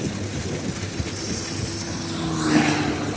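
Heavy rain pouring onto an asphalt road: a steady hiss over a low rumble, with a faint hum that swells about two and a half seconds in.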